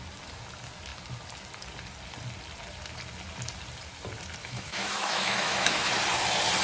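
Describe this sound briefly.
Marinated chicken pieces sizzling in hot mustard oil with fried onions in a kadai.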